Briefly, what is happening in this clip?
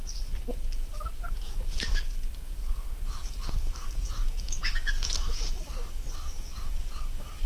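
Domestic chickens clucking and calling.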